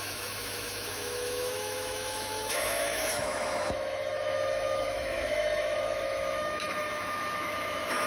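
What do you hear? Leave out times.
Dyson canister vacuum cleaner running: a steady rushing hum with a whistling tone that shifts in pitch several times as the floor head is worked over the floor and a sheet of paper. A few short knocks come from the floor head and wand being handled.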